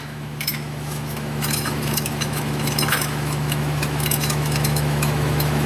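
Light metallic clinks and clicks of hands and tools working an A/C hose fitting loose at the compressor, over a steady low hum.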